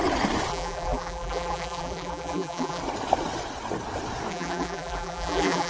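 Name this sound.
floodwater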